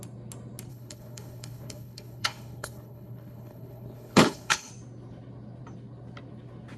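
Ball-peen hammer tapping on a steel U-joint yoke, driving its cap and retaining clip home: a run of light taps about three a second, then two harder metal strikes close together about four seconds in.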